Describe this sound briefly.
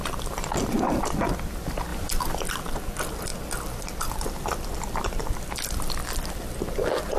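Close-miked chewing and biting of chewy, spicy braised beef trotter as it is gnawed off the bone by hand. Many small mouth clicks run throughout.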